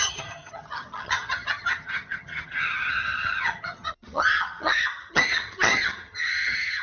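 Quick bursts of laughter, then high-pitched screaming, with several shrieks and one long held scream near the end.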